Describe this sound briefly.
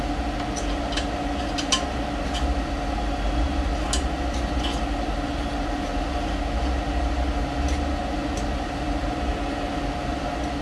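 A steady mechanical hum with a constant pitch, broken by a few light clicks and taps.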